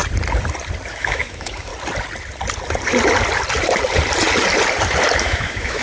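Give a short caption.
Small lake waves lapping and splashing irregularly against a pebble beach and driftwood logs.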